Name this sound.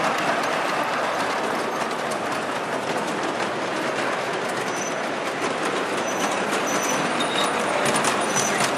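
model train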